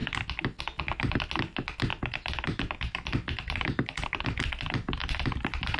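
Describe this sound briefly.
Fast typing on a mechanical keyboard fitted with lubed Akko Cream Yellow linear switches, in an Akko Top75 acrylic-case keyboard with a brass plate, PCB foam and PBT keycaps.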